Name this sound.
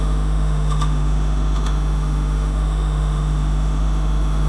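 computer keyboard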